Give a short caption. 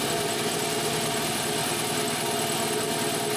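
Compressed air hisses loudly out of the hose of a Meiji 2 HP air compressor.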